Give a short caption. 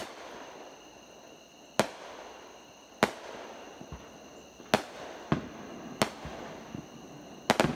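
Fireworks going off.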